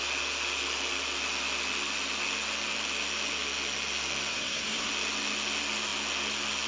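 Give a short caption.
Electric machine polisher with a yellow foam cutting pad running steadily on a car's painted hood, polishing out sanding marks.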